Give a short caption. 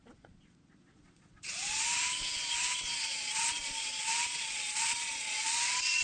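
Angle grinder with a sanding pad sanding a carved wooden panel.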